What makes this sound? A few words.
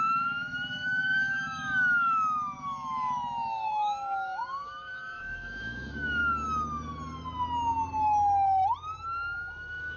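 fire truck siren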